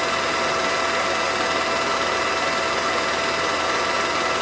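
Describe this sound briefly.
Home-movie film projector running: a steady mechanical whir with constant tones in it, unchanging throughout.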